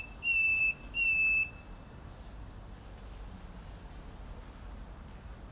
berlin, maybachufer - night bird
night bird aside the street, unimpressed by cars and pedestrians.